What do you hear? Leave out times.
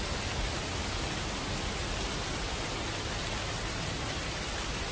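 Steady rain: an even, unbroken hiss of falling rain.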